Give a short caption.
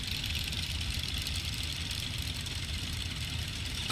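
Motorcycle engines idling in a large group of bikes, a steady low rumble with no clear revs or stops.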